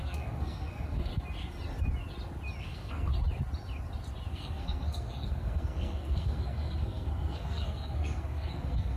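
Small birds chirping in many short, quick notes, over a steady low rumble with occasional soft thumps.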